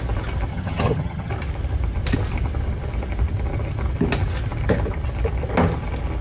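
A pot of water with carrots bubbling on an electric stove, with a few light clicks and knocks of a spoon and utensils.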